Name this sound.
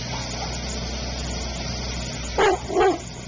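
dog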